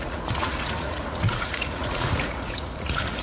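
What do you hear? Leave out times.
Raw chicken pieces squelching in an oily lemon-juice marinade as a gloved hand kneads and turns them in a plastic bowl, with irregular small wet clicks.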